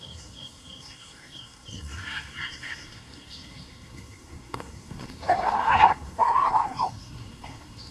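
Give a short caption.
Animal cries: a few short, wavering yelping calls with quiet stretches between.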